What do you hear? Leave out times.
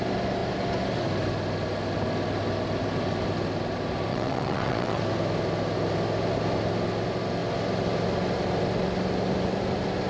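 A motorcycle running steadily at highway speed, its engine drone mixed with wind and road noise rushing past the bike-mounted camera.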